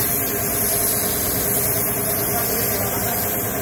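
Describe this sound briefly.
Gravity-feed paint spray gun hissing as it sprays paint onto a car door, the hiss stopping briefly several times. Under it runs a steady mechanical hum, with a few sharp clicks.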